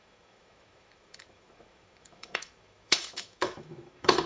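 A self-adjusting wire stripper clicking and snapping as it grips and strips the insulation off a wire. A couple of light clicks come about two and a half seconds in, followed by three louder snaps in the last second and a half.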